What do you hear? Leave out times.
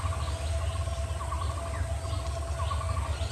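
Diesel locomotive engine running with a steady low rumble as it moves slowly forward.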